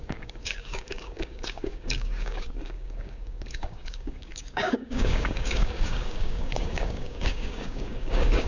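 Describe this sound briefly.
Close-miked crunching and chewing of shaved ice coated in matcha powder, a dense run of sharp crackles.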